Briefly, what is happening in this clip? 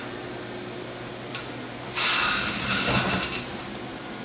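Handling noise.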